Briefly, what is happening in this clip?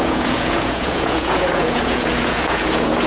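Wet string mop swishing across a tiled floor, with a few light knocks and clicks, over a faint low hum.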